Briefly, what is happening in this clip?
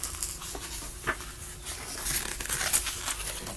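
Paper pages of a picture book being handled and turned.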